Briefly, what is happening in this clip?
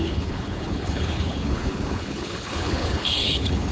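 City street traffic heard from a moving two-wheeler: a steady low rumble of engines and road noise.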